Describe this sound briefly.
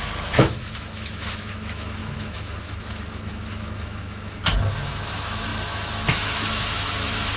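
Chamber vacuum sealer's pump running with a steady low hum while fish is vacuum-packed.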